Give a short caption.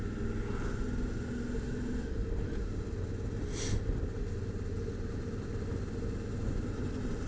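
Motorcycle running at road speed: a steady engine and road rumble.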